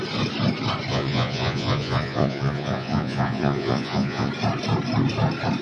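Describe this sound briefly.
Large jaw crusher running, its swing jaw and flywheel working with a rapid, even rattling knock.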